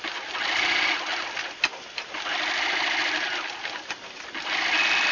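Computerized sewing machine stitching through layered cotton fabric in three runs of a second or two each, stopping briefly between them, with a sharp click a little under two seconds in.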